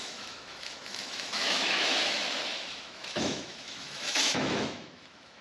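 Heavy parts of a packed 4-post car lift being handled: a longer scraping noise, then two loud thuds about a second apart.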